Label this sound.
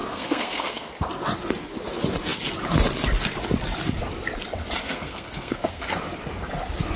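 footsteps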